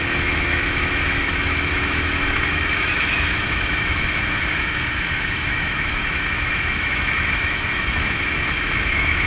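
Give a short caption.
Small Honda scooter running steadily at road speed, its engine hum under wind and road noise on a handlebar-mounted camera.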